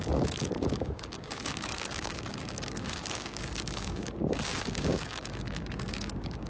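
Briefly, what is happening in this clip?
Wind buffeting the microphone.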